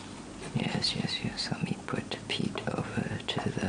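A soft whispering voice starts about a second in, with short light clicks among it.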